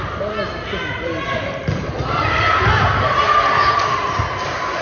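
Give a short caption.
Indoor volleyball rally sounds in a large echoing hall.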